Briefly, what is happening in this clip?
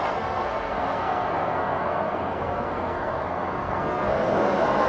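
Traffic on a dual carriageway: heavy lorries and cars passing one after another, their tyre noise and diesel engines swelling as each vehicle approaches and fading as it goes by.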